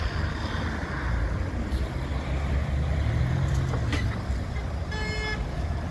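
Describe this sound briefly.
Road traffic: cars and vans passing on a town street, with a steady rumble.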